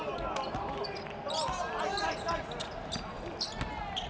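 A basketball being dribbled on a hardwood court, a series of short sharp bounces, with voices in the background.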